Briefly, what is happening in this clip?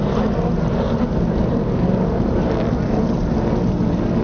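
Steady drone of motorboat engines running at speed on open water.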